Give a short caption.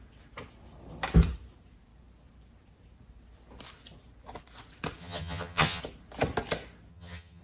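Tarot cards being handled and shuffled on a cloth-covered table: faint, irregular rustles and flicks of card stock.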